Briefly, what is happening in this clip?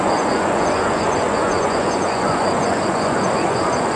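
Insects trilling steadily at a high pitch.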